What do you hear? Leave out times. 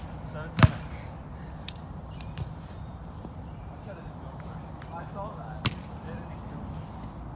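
A volleyball being struck by players' hands and forearms during rallies: about eight sharp smacks, spaced irregularly, over a steady low background hum.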